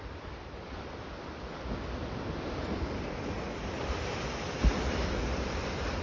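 Ocean surf washing over rocks below a cliff, a steady rushing that swells through the middle and eases near the end. There is a brief low thump about five seconds in.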